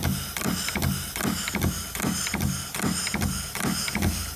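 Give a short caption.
Stuart beam model steam engine running at a slow, steady speed.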